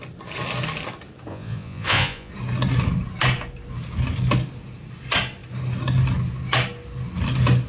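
Type-bar cylinder of a Toshiba BW-3112 Japanese kanji typewriter being turned by hand to select characters: a low rubbing rumble broken by six sharp metallic clicks, the loudest about two seconds in. The mechanism now moves smoothly after the bars were refitted and the friction was cured.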